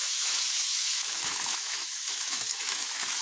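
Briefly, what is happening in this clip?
Diced onions sizzling in browned butter in a stainless steel pot as they are poured in; the sizzle slowly dies down.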